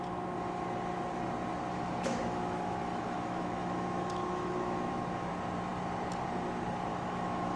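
Brown & Sharpe Micromaster hydraulic surface grinder running, its spindle and hydraulic pump motors giving a steady hum while the table reciprocates. Several sharp clicks come through, the loudest about two seconds in, as the trip dogs reverse the table and the cross feed steps in at each reversal.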